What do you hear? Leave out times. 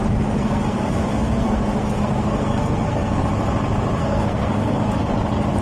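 Steady city background noise: a continuous traffic rumble with a low steady hum running underneath.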